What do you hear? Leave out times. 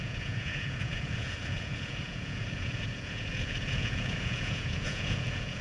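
KTM Duke 390's single-cylinder engine running steadily at highway cruising speed, mixed with wind rushing over the camera microphone.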